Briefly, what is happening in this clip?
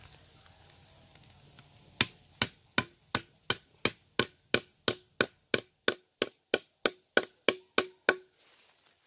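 A metal pipe hammered into a trôm (Sterculia foetida) tree trunk with the back of a machete blade.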